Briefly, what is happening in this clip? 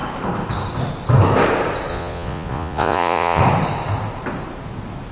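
Squash ball being struck back and forth in a rally.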